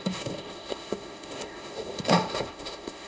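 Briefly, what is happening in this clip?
Plastic clicks and knocks of Yakima universal snap-around round-bar adapters being fitted by hand onto the taped handle of a hard plastic rifle case.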